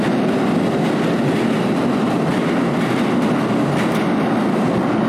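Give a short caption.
Keikyu 1000-series electric trains in an underground station: the first runs along the platform with a steady rumble.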